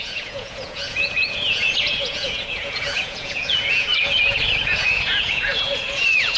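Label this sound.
birds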